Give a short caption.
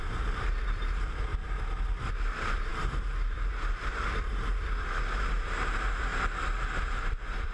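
Go-kart engine running at speed under the driver, heard from the driver's seat as a steady, loud drone.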